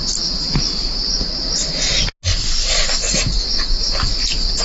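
Crickets chirping in a steady high-pitched chorus, with small scattered clicks and taps from hand-eating off a steel plate; the sound cuts out for a moment about halfway.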